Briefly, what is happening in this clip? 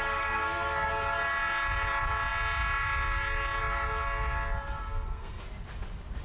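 Freight train of covered hopper cars rolling past with a steady low rumble.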